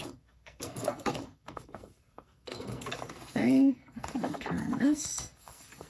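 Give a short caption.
Computerised sewing machine stitching through paper in two runs.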